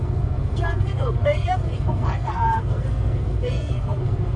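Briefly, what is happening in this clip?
A woman talking inside a Renault car's cabin over the steady low road and tyre rumble of motorway driving at about 100 km/h.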